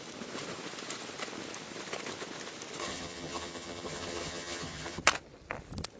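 Flour pouring from a paper bag into a steel pot: a steady soft hiss with light crinkles of the paper. It stops with a sharp click about five and a half seconds in, followed by a few faint clicks.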